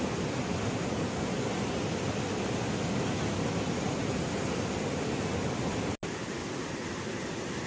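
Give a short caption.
The Penna River in high flood, its water rushing in a loud, steady roar.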